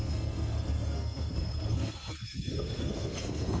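A steady low rumble and roar of a fishing boat's engine, with a thin, steady high whine running over it.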